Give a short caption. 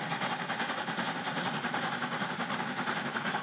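Steam-hauled freight train passing.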